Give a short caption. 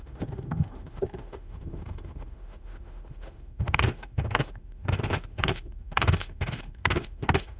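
Steel chisel paring and prying bark and sapwood off the edge of an oak slab: irregular scraping, crackling strokes with short sharp knocks.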